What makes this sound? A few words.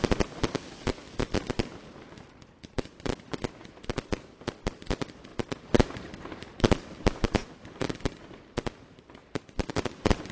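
fireworks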